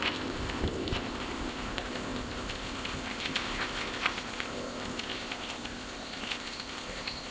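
Bicycle tyres rolling over rough, broken pavement: a steady rushing noise with scattered crackles and clicks, and wind on the microphone.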